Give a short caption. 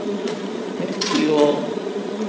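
An electric fuel pump whines steadily.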